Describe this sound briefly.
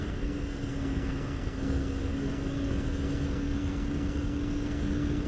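Honda CBR250R's single-cylinder engine accelerating hard through the gears.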